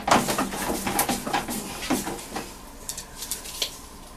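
Screwdriver turning screws into a printer's plastic rear cover: faint, scattered clicks and scrapes.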